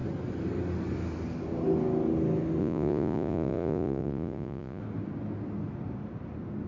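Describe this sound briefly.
City street traffic with motor vehicles passing.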